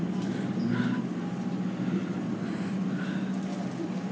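Melbourne suburban electric train standing at the platform, its equipment giving a steady low hum, with faint scattered sounds of people moving about.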